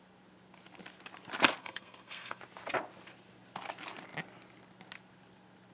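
Picture-book page being turned and handled: a run of paper crinkles and rustles lasting a few seconds, with one sharp snap about one and a half seconds in.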